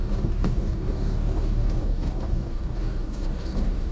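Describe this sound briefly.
Off-road 4x4's engine running at low speed as it crawls over a rocky track, the note rising and falling with the throttle, with occasional knocks and clatters.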